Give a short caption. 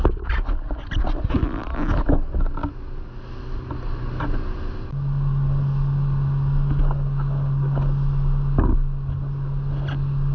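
Motorboat under way: the hull slaps and splashes through choppy water.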